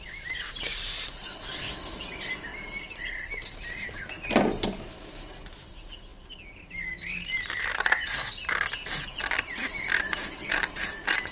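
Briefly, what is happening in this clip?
Paper being handled and folded by hand, with rubbing and light taps as creases are pressed, while small birds chirp faintly in the background.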